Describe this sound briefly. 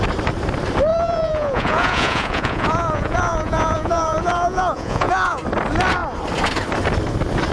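Riders screaming and whooping over the loud rush of wind on the microphone and the rumble of a steel-on-wood hybrid roller coaster train running the track.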